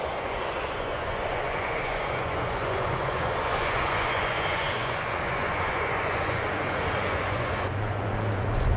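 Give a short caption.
Four turboprop engines of a Lockheed C-130J Super Hercules running at taxi power, with its six-bladed propellers giving a steady hum of several tones.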